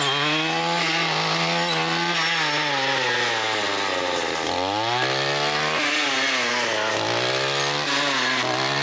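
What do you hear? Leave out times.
Gas string trimmer fitted with a saw blade cutting through privet and wisteria brush. Its engine revs up and drops back again and again as the throttle is worked and the blade bites into stems, with a few longer held revs in between.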